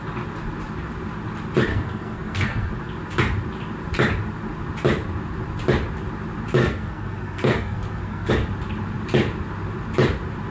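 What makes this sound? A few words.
jump rope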